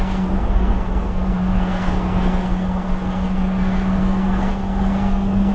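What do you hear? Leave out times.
Vehicle engine droning steadily over low road rumble while driving.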